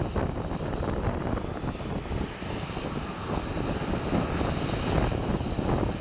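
Steam-hauled heritage train hauled by BR Standard Class 4 2-6-4T no. 80136, heard from an open carriage window as it runs at speed: a steady rumble of the coaches on the track mixed with wind buffeting the microphone.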